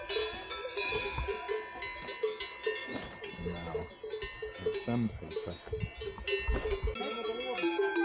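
Several cowbells on grazing cattle clanking irregularly, their overlapping ringing tones at different pitches, growing busier and louder near the end.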